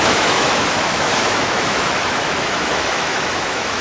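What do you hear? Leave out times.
Sea waves surging in.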